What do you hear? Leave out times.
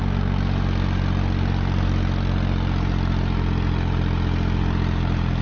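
Farmtrac 60 tractor's diesel engine running steadily under heavy load as it pulls a disc harrow weighted with three men.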